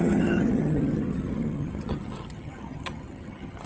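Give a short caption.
Toyota Hilux 3.0 diesel engine pulling hard in low-range first gear with four-wheel drive engaged as the truck climbs a steep dirt slope, heard from inside the cab. The engine note climbs a little.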